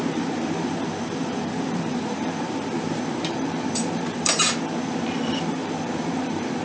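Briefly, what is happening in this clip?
Blacksmith's hand hammer striking hot steel on an anvil.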